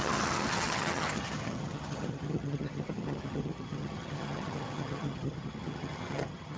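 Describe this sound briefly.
Mazda CX-5 driving.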